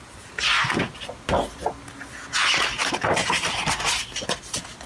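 Paper pages of a large picture book being turned by hand: two rustling swishes, the second longer, about a second apart.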